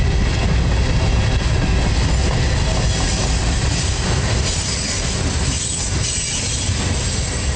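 Freight cars rolling past on jointed steel wheels: a steady heavy rumble of wheels on rail, with a high wheel squeal that grows stronger about halfway through as the wheel flanges grind through the sharp curve.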